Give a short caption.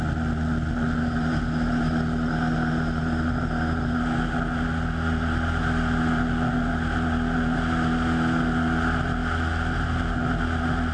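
Cessna 172's piston engine and propeller at takeoff power, a loud, steady drone that holds one pitch through the takeoff roll and climb-out, heard from outside the cabin with airflow noise.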